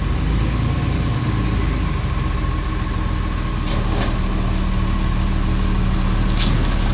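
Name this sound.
tow truck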